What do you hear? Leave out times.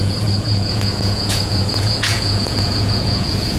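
Crickets chirping in a steady, high-pitched, finely pulsing trill over a faint low hum.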